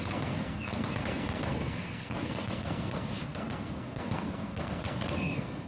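Fireworks going off in quick succession: a rapid string of sharp bangs and crackles over a low rumble, thinning out near the end.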